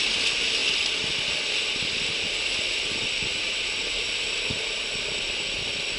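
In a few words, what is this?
roller slide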